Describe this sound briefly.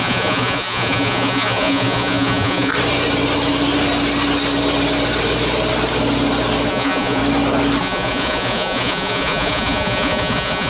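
Mitsubishi Xpander's engine idling steadily.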